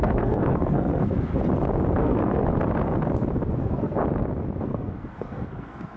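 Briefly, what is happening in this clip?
Strong wind buffeting the microphone.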